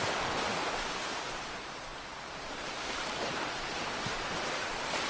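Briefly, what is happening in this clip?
Sea waves breaking and washing up the shore.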